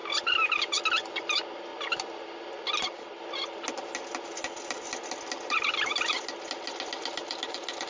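Hand-cranked plastic CucinaPro tomato strainer being turned while it presses cooked tomatoes. The crank mechanism squeaks in short runs of high chirps, with a brief pause around two seconds in, then a rapid clicking in the second half.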